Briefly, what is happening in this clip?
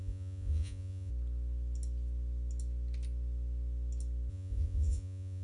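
Sharp, scattered computer mouse clicks, about eight in all, over a steady low electrical hum.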